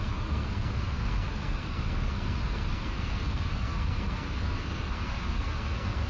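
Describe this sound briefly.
Steady rush of water spilling over a stepped concrete spillway into a pond: an even hiss over a low rumble, unchanging throughout.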